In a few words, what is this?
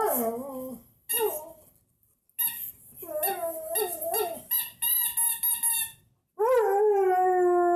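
dog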